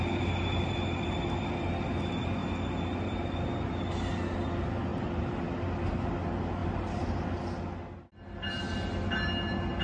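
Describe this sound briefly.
A Metro-North Kawasaki M8 electric train running past, with a high, steady wheel squeal over its rumble in the first part. After a sudden break in the sound, an Amtrak Acela high-speed train pulls into the station, growing louder as it comes alongside.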